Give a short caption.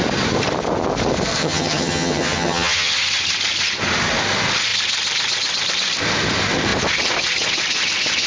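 A car doing a burnout: the engine is held at high revs while a spinning rear tyre squeals on concrete.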